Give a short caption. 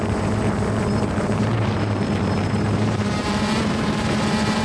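Small remote-controlled drone's electric motors and propellers buzzing steadily while it flies, the pitch wavering slightly as it manoeuvres.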